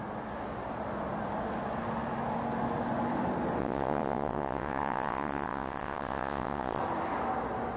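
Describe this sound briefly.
Motorway traffic of lorries and cars passing below, a steady rush of tyre and engine noise that swells and fades as each vehicle goes by.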